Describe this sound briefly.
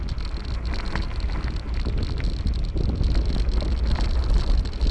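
Riding a bicycle: heavy wind buffeting on the microphone on the asphalt road.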